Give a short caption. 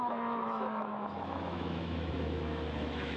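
Historic Can-Am sports-racing cars running flat out.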